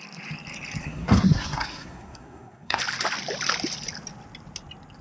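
A hooked bass splashing at the pond's surface as it is reeled in to the bank, in two bursts of splashing, the second starting about two and a half seconds in and lasting about a second.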